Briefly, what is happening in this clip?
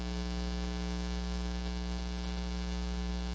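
Loud, steady 60 Hz mains hum with a ladder of overtones: a ground-loop hum that got into the camera's recording because the camera was powered from its AC adapter.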